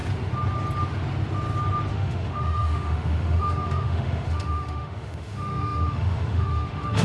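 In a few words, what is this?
truck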